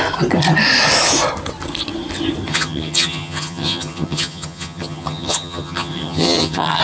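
Close mouth sounds of a man eating with his hand: chewing and lip-smacking clicks, with a longer sucking sound about half a second in as he licks food off his fingers.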